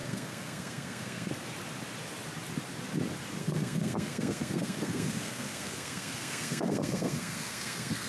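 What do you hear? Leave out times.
Heavy hurricane rain pouring down in a steady hiss, with irregular gusts of wind buffeting the microphone in low rumbles.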